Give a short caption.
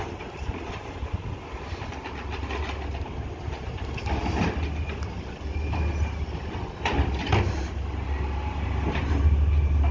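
Autocar ACX garbage truck with an Amrep automated side-loader, its natural-gas engine running and getting louder as it approaches. The side arm lifts and dumps a cart, with hydraulic running and repeated knocks of the cart and arm.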